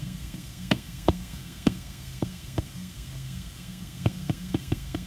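Light taps of a stylus on a tablet's glass screen while handwriting digits. A few single taps come first, then a quick run of about seven. Under them is a faint low hum.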